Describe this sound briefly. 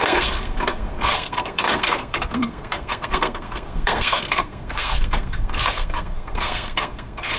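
Ratchet wrench clicking in quick, irregular runs of strokes as a nut is tightened down on a mounting bolt.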